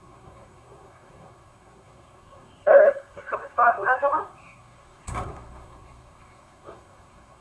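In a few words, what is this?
loudspeaker speech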